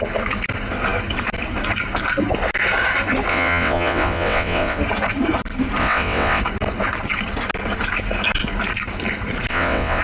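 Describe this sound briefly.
Fingers squeezing and mixing rice with chicken curry on a glass plate: a steady run of small wet squishes and clicks of fingertips against the plate.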